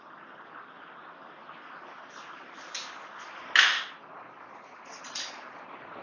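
Steady room hiss with a few short clicks and knocks. The loudest knock comes about four seconds in.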